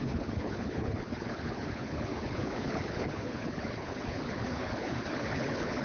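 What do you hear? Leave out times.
Bad Gastein waterfall, the Gasteiner Ache, pouring down a rocky mountain gorge: a loud, steady, even rush of falling water.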